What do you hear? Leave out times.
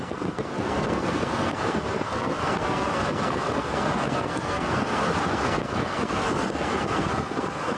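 Steady rush of wind and road noise from a car driving along at speed, with wind buffeting the microphone.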